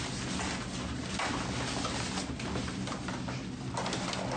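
Rustling and crinkling of a blue sterile wrap being pulled open around a plastic chest drain unit, with one sharp crackle about one and a half seconds in.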